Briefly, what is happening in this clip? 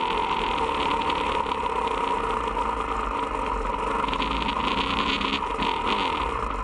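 Motocross dirt bike engine heard close up.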